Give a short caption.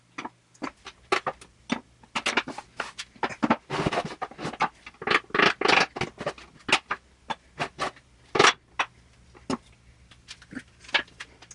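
A hand screwdriver scrapes and clicks many times against old painted-over screws in the box's metal hardware. Four short bursts follow from a Hercules cordless impact driver backing the screws out.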